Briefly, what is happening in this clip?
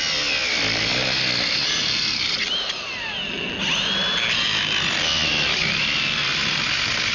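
Craftsman V20 brushless cordless angle grinder cutting into the steel core of a large transformer.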